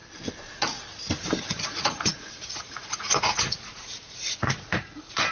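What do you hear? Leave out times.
Hammer blows on a wooden block held against a chainsaw's ignition-magnet flywheel, used to shock it loose from its tapered crankshaft without a puller: a series of irregular sharp knocks, some with a short metallic ring.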